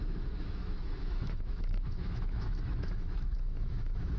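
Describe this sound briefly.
Car interior driving noise: a steady low rumble of engine and tyres, loud on the in-car microphone, as the car rolls slowly.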